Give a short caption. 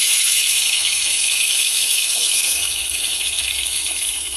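Food frying in hot oil in a metal pan.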